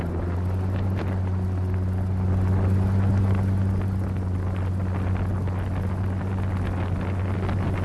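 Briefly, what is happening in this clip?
2008 Polaris RZR 800 side-by-side's twin-cylinder engine running under way.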